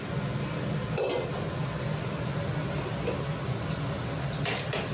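Kitchen dishes and utensils being handled and clinking: one knock about a second in, then a quick run of four clinks near the end, over a steady low hum.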